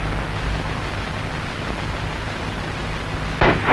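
Low steady hiss, then one sharp thump near the end as a foot strikes a football in a penalty kick.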